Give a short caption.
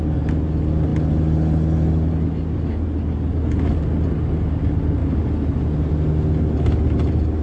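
A vehicle engine running at a steady speed over a constant low rumble of travel.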